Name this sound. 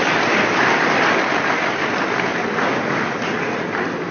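applause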